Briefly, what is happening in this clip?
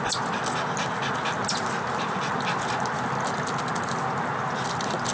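A small dog's paws scrabbling and crunching over gravel and stone in many faint ticks.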